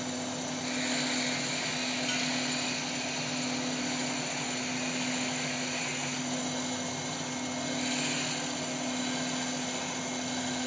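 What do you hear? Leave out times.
Goodcut 1530 single-axis double-knife CNC wood lathe running, its cutter hollowing out the inside of a spinning wooden bowl blank: a steady machine hum with one constant low tone, under the hiss of the blade shaving wood.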